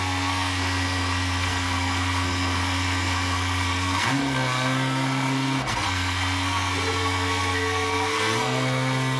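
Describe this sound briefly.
Ferrari F355's 3.5-litre V8 revved with repeated throttle blips.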